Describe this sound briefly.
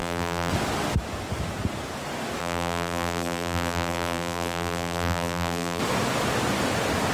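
Steady rush of a fast mountain stream tumbling over rocks in a gorge.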